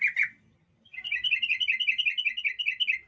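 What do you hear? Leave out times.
Yellow-vented bulbul calling.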